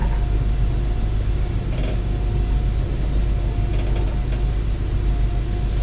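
Diesel railcar heard from inside, rolling slowly: a steady low engine rumble with a thin high whine and a faint steady mid tone, and a few light clicks.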